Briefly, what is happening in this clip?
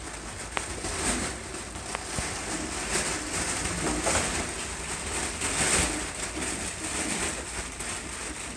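Havanese puppies playing: soft, irregular scuffling and rustling against a fabric play tunnel and floor, with small low grunts.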